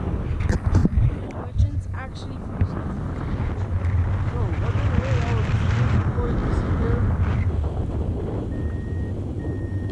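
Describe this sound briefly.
Wind rushing over the camera microphone in flight under a paraglider, a steady buffeting rumble with a few brief knocks and gusts.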